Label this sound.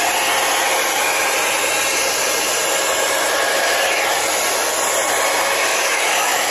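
hair dryer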